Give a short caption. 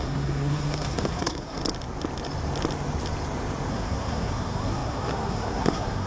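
Car engine and road noise heard from inside the cabin while driving.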